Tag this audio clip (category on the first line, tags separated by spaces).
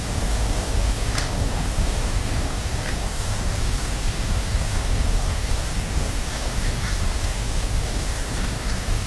Soundscapes > Nature
meadow nature phenological-recording